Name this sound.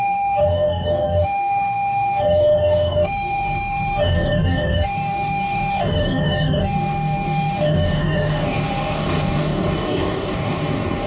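crossing alarm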